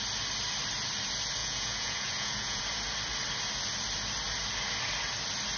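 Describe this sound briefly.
Iwata HP-CS airbrush with a 0.35 mm nozzle spraying at about 13 PSI: a steady hiss of air and paint mist with the trigger held down.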